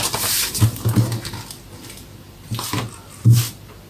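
Paper notebook pages rustling as the notebook is flipped shut. Then a few soft knocks of it and cloth being handled on a wooden table, the loudest a little past three seconds in.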